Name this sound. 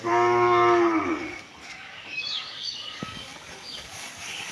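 cow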